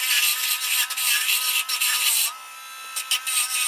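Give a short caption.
Tiny hand-held electric rotary grinder, Dremel-type, running with a steady high whine while its bit grinds corrosion off the aluminium trap tubing and coil-wire connection. It grinds in two long passes.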